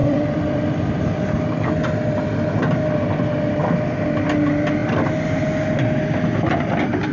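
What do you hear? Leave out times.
Backhoe loader's diesel engine running steadily under load while the backhoe digs soil, with a steady hum that drops out briefly now and then. Scattered knocks and clatters from the bucket and falling earth.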